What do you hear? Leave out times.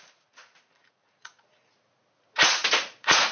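Battery-powered airsoft guns firing.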